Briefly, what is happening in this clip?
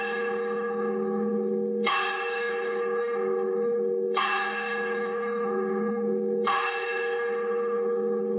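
The swinging bronze bells of a four-bell church peal, three baroque bells cast in 1788 and a small one from 1988, ringing together with overlapping tones. Strokes first come in pairs.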